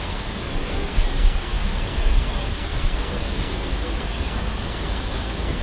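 Steady outdoor background noise, an even hiss with a low rumble that swells a few times between about a half and two and a half seconds in.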